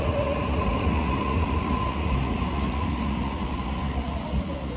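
Sydney Trains Tangara double-deck electric train pulling into a platform, with a steady rumble of wheels on track. Its motors whine, and the pitch of the whine slowly falls as the train brakes.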